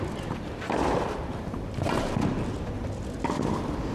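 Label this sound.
tennis ball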